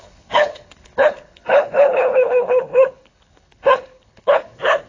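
A dog barking: single short barks, then a longer run of quick barks about two seconds in, then three more short barks near the end.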